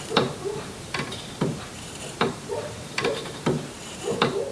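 Wooden skeleton clock's escapement ticking: the wooden pallets click against the escape wheel teeth as the pendulum swings. The ticks come at uneven intervals, the sign of a clock out of beat, with one pallet barely engaging and the other going too deep, which calls for a crutch adjustment.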